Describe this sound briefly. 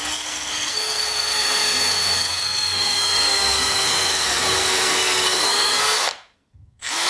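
Electric hand drill boring a long twist bit into a block of bubinga wood, its motor whining steadily under load.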